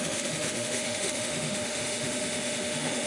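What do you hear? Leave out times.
ZSK computerised embroidery machine with a pearl-attaching device running: a fast, steady mechanical chatter of needle strokes over a steady hum.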